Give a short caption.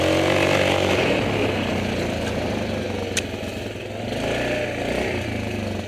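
Yamaha Grizzly 450 ATV's single-cylinder engine running while riding.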